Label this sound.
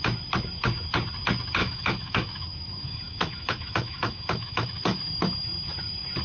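hammer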